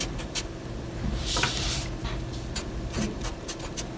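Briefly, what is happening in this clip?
Sharpie marker writing on paper: a run of faint ticks and short strokes.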